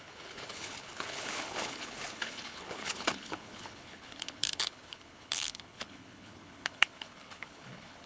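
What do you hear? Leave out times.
Rustling and crackling of dry corn leaves and clothing as hands work at a deer's head and antlers.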